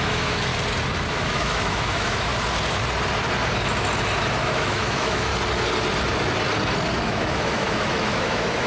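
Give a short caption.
Continuous road traffic on a city street: cars and motorbikes passing, with engine and tyre noise making up a steady low rumble.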